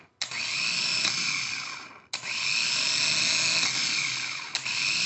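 Ford Ranger 2.9 starter motor spinning freely at high speed on the bench, powered by jumper cables, in three runs: it cuts off briefly just after the start and again about two seconds in, with a sharp click each time it kicks in. The starter works again with its new solenoid.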